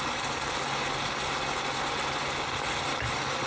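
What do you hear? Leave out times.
Ground beef with chopped peppers and onions frying in a nonstick pot, sizzling steadily.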